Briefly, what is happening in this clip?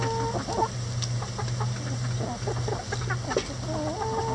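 A flock of backyard hens clucking and chattering as they peck at a hanging cabbage, with scattered sharp ticks over a steady low hum.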